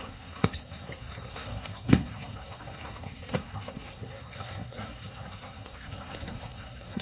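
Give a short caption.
Water splashing and trickling.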